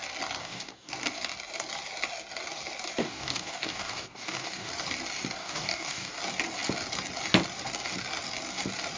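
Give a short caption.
Vintage hand-cranked conical burr coffee grinder grinding coffee beans on its finest setting: a steady crunching and rasping as the handle turns.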